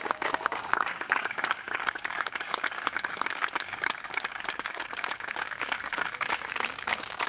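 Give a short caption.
Audience applauding.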